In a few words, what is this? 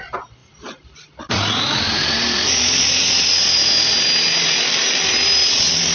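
table saw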